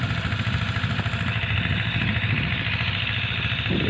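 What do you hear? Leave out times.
Small engine running steadily with a rapid, even chugging.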